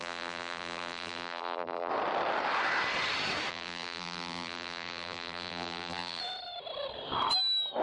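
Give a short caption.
Steady rushing hiss recorded by the Qu8K amateur rocket's onboard camera at high altitude, easing slightly over time.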